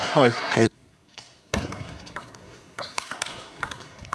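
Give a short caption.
Table tennis rally: a celluloid ball struck back and forth, sharp clicks off the bats and the table in quick succession.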